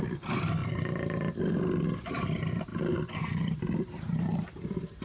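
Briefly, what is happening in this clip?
A large animal roaring: one long, loud roar that slowly fades. After a brief break, a rapid series of short, low calls follows, with a steady high tone behind them.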